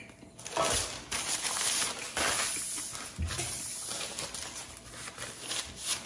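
Paper napkin rustling in several short bursts as it is pulled out and wiped across a countertop, with a low thump a little past the halfway mark.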